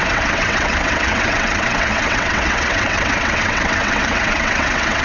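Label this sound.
boat engine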